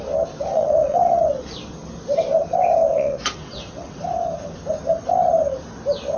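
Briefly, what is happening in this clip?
A dove cooing over and over.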